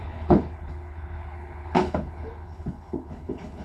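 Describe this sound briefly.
Plastic lid and cover being handled on a plastic tub of bread dough.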